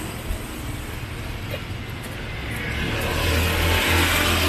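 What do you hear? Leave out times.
Motorcycles passing along a narrow street over a steady low hum of traffic.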